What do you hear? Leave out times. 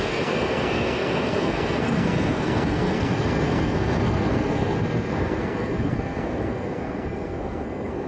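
Two Class 37 diesel locomotives, each with an English Electric V12 engine, hauling a test train past at speed.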